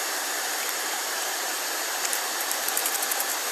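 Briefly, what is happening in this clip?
Steady hiss with a few short, sharp knocks and clicks scattered through it, from a wooden spoon against a frying pan as thick split pea stew is stirred over a gas burner.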